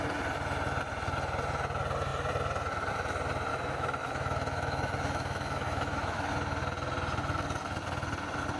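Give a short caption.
Single-cylinder diesel engine of a Quick Kronos two-wheel hand tractor running steadily as it drives the rotary tiller through soil.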